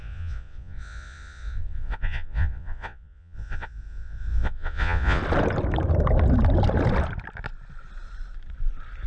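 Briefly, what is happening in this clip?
Water sloshing and gurgling around a camera at the water surface.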